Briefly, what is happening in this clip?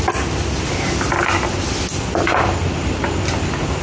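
Grooming scissors snipping and clinking in a few short, scattered metallic clicks.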